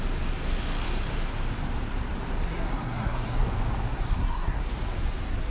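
City street ambience: a steady rumble of road traffic with the voices of passers-by mixed in.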